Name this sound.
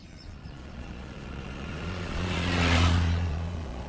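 vehicle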